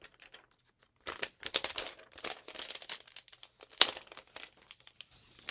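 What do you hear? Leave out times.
Clear plastic protective wrap being peeled off a laptop, crinkling and crackling in irregular spurts.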